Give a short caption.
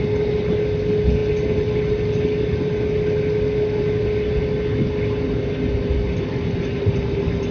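Cabin noise of an Airbus A320neo on the ground after landing: the jet engines and airframe give a steady drone with a held hum over a low rumble.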